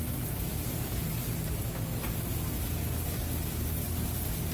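Burger patties and hot dogs sizzling steadily on a seasoned grate griddle over hot charcoal, with a low steady hum underneath.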